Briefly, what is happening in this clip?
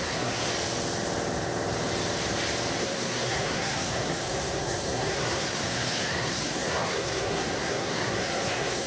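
A steady mechanical hum with a hiss over it, like a motor running at a constant speed, unchanging throughout.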